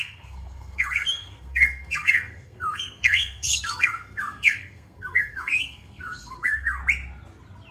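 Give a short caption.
Caged variable pitohui (cucak emas papua) calling vigorously in fast runs of short, sharp, loud notes.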